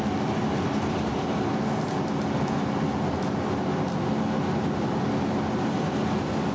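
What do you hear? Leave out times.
Scania N113DRB double-decker bus, heard from on board, its rear-mounted 11-litre six-cylinder diesel running steadily with a constant drone and body rumble.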